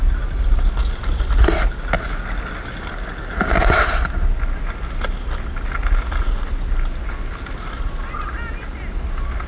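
Wind rumbling on the microphone of a camera mounted on a mountain bike ridden fast over a sandy race course, with small rattling clicks from the bike. About four seconds in comes a short, loud honk-like sound, with a smaller one just before two seconds.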